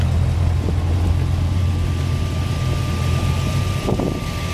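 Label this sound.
car engine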